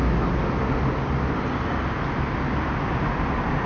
Berlin: Vermessungspunkt Maybachufer / Bürknerstraße - Klangvermessung Kreuzkölln ::: 10.07.2010 ::: 04:25